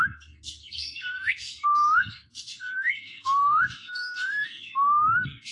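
Indian ringneck parrot whistling a short rising note over and over, about once a second, with fainter high chirping behind.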